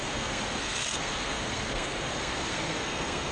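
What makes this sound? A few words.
carabiner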